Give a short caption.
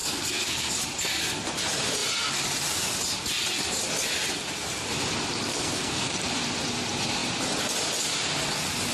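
Vertical form-fill-seal snack packing machine with a multi-head weigher running: a steady mechanical clatter and hiss.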